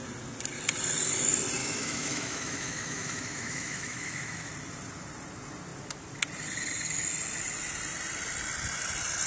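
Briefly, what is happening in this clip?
Tyco Twin Turbo Aero Hopper radio-controlled toy buggy's electric motor whining in repeated swells, its pitch rising and falling as the buggy speeds up and slows on asphalt. A few sharp clicks come through.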